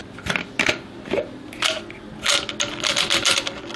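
An irregular series of sharp clicks and light knocks of small hard objects, sparse at first and coming thick and fast in the second half.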